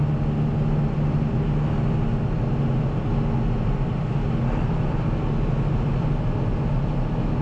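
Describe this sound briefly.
Diesel engine of a farm harvest machine, combine or grain-cart tractor, running steadily under load, with a constant low hum.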